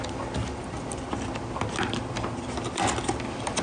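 Light clicks and taps from fingers handling an opened iPhone and its battery on a wooden table, the loudest click about three seconds in.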